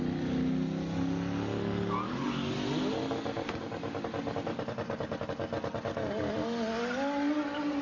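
A car doing a burnout: the engine revs up about two seconds in, then holds high with a rapid, even stutter, with the tyres squealing and spinning, and its pitch climbs again near the end.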